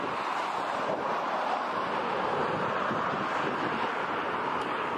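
Steady rush of wind and tyre noise from a car driving at speed.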